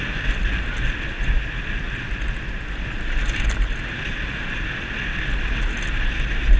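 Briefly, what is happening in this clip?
Mountain bike descending a dirt forest singletrack: a steady rattle of tyres, chain and suspension over rough ground, with rumble from wind and bumps on a helmet-mounted camera.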